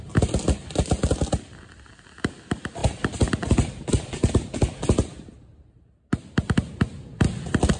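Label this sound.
fireworks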